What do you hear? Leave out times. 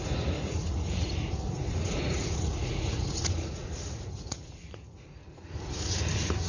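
Scissors snipping basil stems, a few sharp clicks.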